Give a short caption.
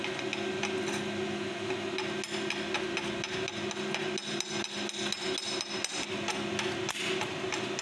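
Stick (arc) welding on rebar: the electrode's arc crackles in many sharp, irregular snaps over a steady low hum.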